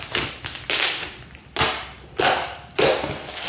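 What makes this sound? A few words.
slime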